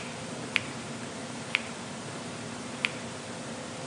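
Four faint, sharp clicks at uneven intervals over a low steady hum: a presenter's clicker advancing the lecture slides.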